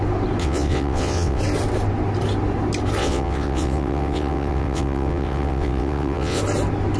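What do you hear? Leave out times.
Close-up eating sounds of boiled chicken being chewed and pulled apart by hand: many short wet smacks and clicks from the mouth and fingers, over a steady low hum.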